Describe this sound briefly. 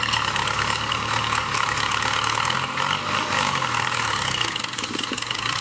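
Ford 6610 tractor's four-cylinder diesel engine running steadily as the grab loader drives and works its hydraulic grab, the engine pitch rising and falling several times with the load.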